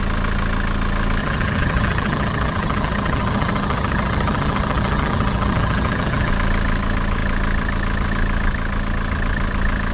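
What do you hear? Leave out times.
Nissan TD27 2.7-litre naturally aspirated four-cylinder diesel engine idling steadily, with an even, rapid clatter.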